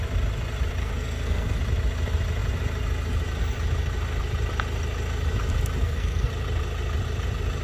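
Ford Ranger pickup's engine running steadily at low revs as the truck, loaded with a cab-over camper, crawls slowly over a rough dirt track.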